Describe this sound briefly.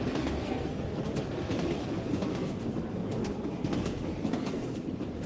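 Passenger train running: a steady rumble of the rail carriage, with faint clicks of the wheels here and there.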